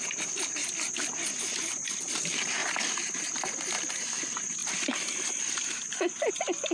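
American Guinea Hogs eating vegetable scraps from a feed pan: a run of wet chewing and snuffling clicks, with short grunts about four and a half seconds in and several more near the end.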